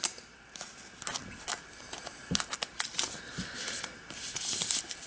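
Hands handling thick plastic trading cards: scattered light clicks and rustles, with a short hissing rustle about four and a half seconds in.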